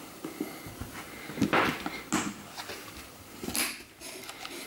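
Leather camera case being opened by hand: rustling and creaking, with two sharp clicks about a second and a half apart.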